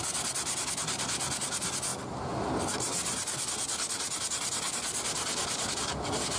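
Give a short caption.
Abrasive sanding sponge scrubbed rapidly back and forth over the edges of a SteelClaw Aspid folding knife's removed handle scale, rounding off its sharp milled edges. A steady scrubbing, broken by a few brief pauses.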